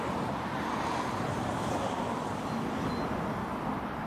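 Steady rumbling noise of road traffic passing close by.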